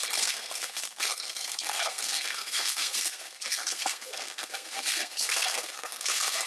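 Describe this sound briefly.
Red and blue latex 260Q modelling balloons squeaking and rubbing against each other as they are twisted and fitted together by hand.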